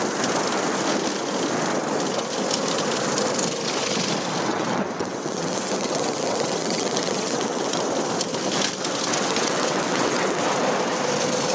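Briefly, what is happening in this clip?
200cc drift kart engine running hard as the kart drives and slides across grass, a steady drone under a loud rushing noise.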